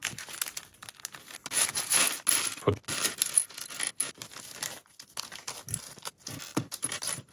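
Plastic bags of toy building-block pieces being torn open and handled: crinkling plastic with irregular light clicks of small plastic bricks knocking together.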